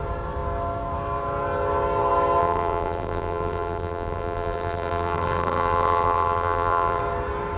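Distant Norfolk Southern freight locomotive's air horn sounding a held chord that swells twice, over a low rumble.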